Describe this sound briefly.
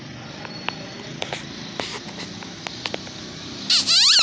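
Parakeet giving three loud, shrill screeching calls, each dropping in pitch.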